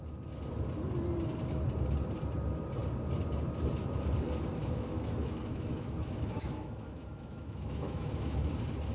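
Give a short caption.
Ride noise inside a moving diesel city bus, New World First Bus 6017: the engine and drivetrain run with a low rumble and a steady whine.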